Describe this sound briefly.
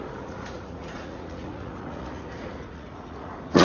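Irregular loud metal clanks and bangs, about a dozen, several in quick pairs, from heavy steel beams and rigging being worked, with voices of workers in between.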